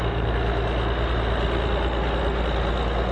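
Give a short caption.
Large Case IH Magnum farm tractors' diesel engines running steadily.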